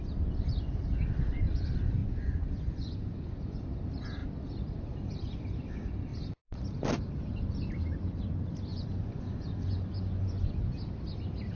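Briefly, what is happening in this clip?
Birds chirping and calling over a steady low background rumble.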